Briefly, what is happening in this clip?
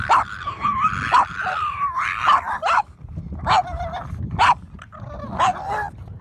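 Boston terriers barking in repeated sharp barks, mixed with long, wavering high-pitched whines and yelps.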